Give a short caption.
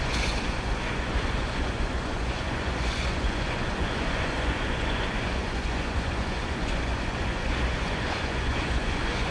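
Sailboat hull moving through choppy water under sail, with steady rushing and splashing along the hull and occasional slaps of spray. Wind buffets the microphone with a low rumble throughout.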